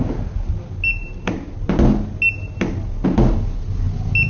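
Handheld coating thickness gauge (UNI-T UT343D) beeping three short high beeps as it takes paint-thickness readings on a car's hood, with several sharp taps and clicks as its probe is set down on the paint.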